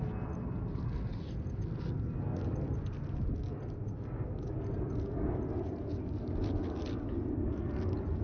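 Wind rumbling steadily on the microphone, with scattered light clicks and scrapes from a cast net and its metal weights being handled close by.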